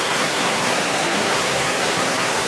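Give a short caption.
Waterfall cascading over rock ledges: a steady rush of falling water.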